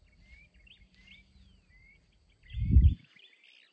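Small birds chirping: a busy run of short, rising chirps. A brief low rumble about three seconds in is the loudest sound.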